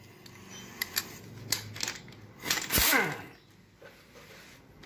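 Metal hand tools clicking and clinking against an automatic transmission case as the inhibitor switch is unbolted, with a louder rasping burst about three seconds in.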